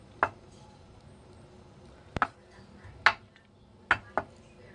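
A wooden spatula knocking against a nonstick frying pan as it pushes melting margarine around: about six sharp, uneven taps, one of them a quick double, over a faint steady hiss.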